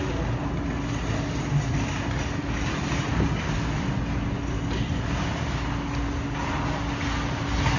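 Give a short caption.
Steady arcade room noise.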